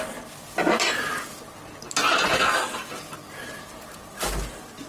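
Steel rotisserie spit and its prong forks clanking and scraping as they are worked onto a roast over a wooden board. A sharp clank at the start is the loudest, another comes about a second in, then a stretch of scraping, and a duller knock near the end.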